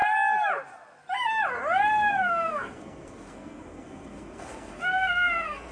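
An animal's drawn-out cries, rising and then falling in pitch: one at the start, two run together a second in, and a last one about four and a half seconds in.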